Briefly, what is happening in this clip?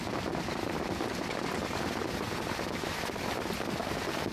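Heavy rain falling on a camp tarp overhead: a dense, steady patter of drops, with a few sharper single drips standing out.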